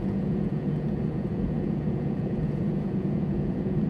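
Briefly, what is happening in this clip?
Steady low drone of an airliner's jet engines and cabin, heard from inside the cabin as the plane taxis.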